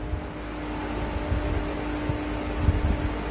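Steady mechanical hum with a faint held tone over a low rumble: room background noise from a running machine.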